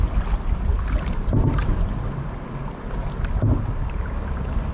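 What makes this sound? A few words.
kayak paddle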